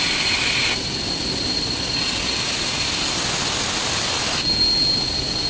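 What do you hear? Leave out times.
Steady drone and hiss of running machinery with a thin, high, steady whine.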